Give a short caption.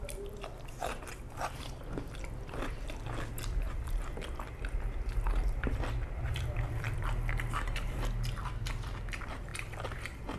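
Close-miked chewing and wet mouth-smacking of someone eating rice and meat curry by hand, with many small clicks.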